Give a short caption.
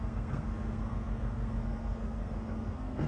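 Semi-truck's diesel engine idling with a steady, even hum, with a few faint clicks.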